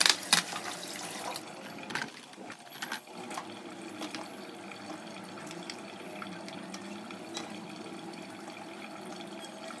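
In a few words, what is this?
running water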